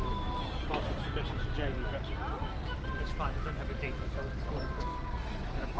Folkestone, Regno Unito - GG Folkestone-Harbour-C 190524-h14-20
Total time about 36 min: recording divided in 4 sections: A, B, C, D. Here is the third: C.
UK